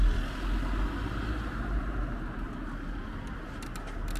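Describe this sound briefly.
Street traffic: a car drives past.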